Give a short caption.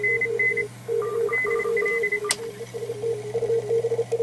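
ICOM IC730 HF transceiver receiving Morse code (CW) signals on the 40 m band.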